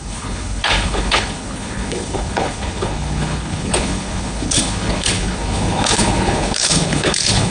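Socket ratchet wrench clicking as it is swung back and forth to run down the steering stem nut on a motorcycle's upper triple clamp: a scattering of sharp, irregular clicks.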